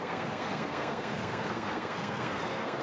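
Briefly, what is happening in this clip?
Container wagons of a long Pacific National freight train rolling past close by: a steady, unbroken noise of steel wheels running on the rails.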